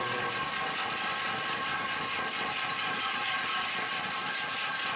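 HMC 500 electric core drill running steadily with a large 500 mm diamond core bit turning, a steady motor whine over a hiss. The sound is very smooth: the drill has slow-started and is running well.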